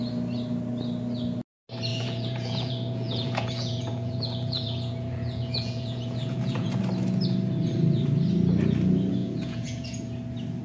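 Newly hatched chicks peeping continuously inside an incubator, a stream of short, high, falling peeps several times a second, over a steady low hum. The sound cuts out for a moment about one and a half seconds in.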